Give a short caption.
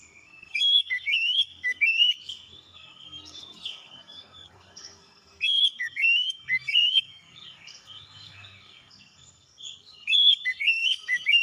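Oriental magpie-robin giving loud, shrill whistled calls.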